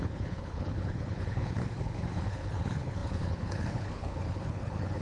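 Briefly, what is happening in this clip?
Honda Africa Twin parallel-twin engine running steadily at low speed, heard from on the bike.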